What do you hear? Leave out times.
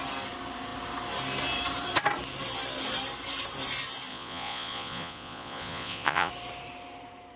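Table saw running and ripping a hardwood board lengthwise, a steady blade whine with the rasp of the cut.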